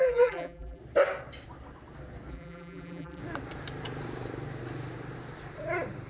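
Dog whimpering: a long whine falling in pitch near the start, a short yip about a second later, and another brief whine near the end.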